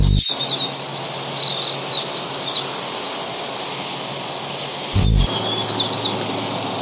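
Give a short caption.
Small songbirds giving short, high chips and twitters, scattered through, over a faint steady outdoor hiss.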